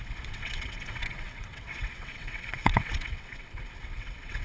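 Downhill mountain bike rolling over a rough trail, heard from a chest-mounted camera: steady wind and trail rumble with faint rattling, and two sharp knocks close together about three seconds in.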